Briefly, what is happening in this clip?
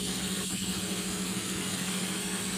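A steady low hum with an even hiss over it, like a running motor or appliance, holding one level throughout.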